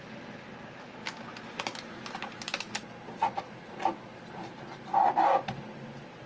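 Scattered light taps and clicks of hands preparing food in a kitchen, with a louder short clatter about five seconds in.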